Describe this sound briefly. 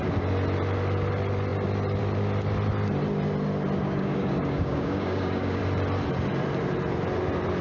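Single-cylinder underbone motorcycle engine running under way, its note drifting up and down with the throttle. Steady tyre and wind noise from the wet road runs underneath.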